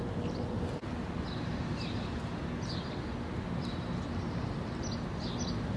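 Outdoor background of steady low noise, with small birds chirping: short high chirps repeat every half second to a second from about one and a half seconds in.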